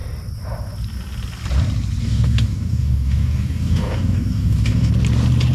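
SSR pit bike's small engine running steadily at low revs, coming in about two seconds in and growing a little louder, with a few light splashes or clicks from the bike in the water.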